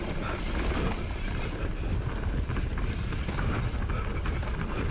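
Mountain bike descending a rough trail: tyres rolling over dirt and rock with a constant clatter of the bike over bumps, and wind rushing over the microphone.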